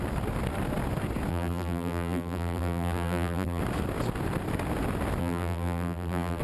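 Glider in flight: a steady, deep rush of airflow over the canopy and fuselage, heard inside the cockpit as wind noise on the microphone.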